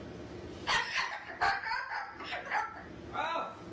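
A white cockatoo calling: a run of five or six short, loud calls, beginning about a second in.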